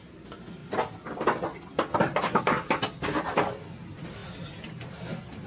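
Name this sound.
footsteps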